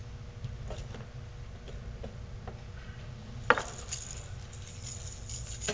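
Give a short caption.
Bullmastiff puppies moving about in a carpeted pen: a few sharp clicks and clinks.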